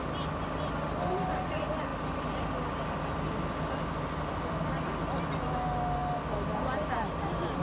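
Crowd of people talking at once, over a steady mechanical hum.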